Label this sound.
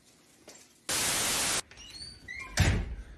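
thud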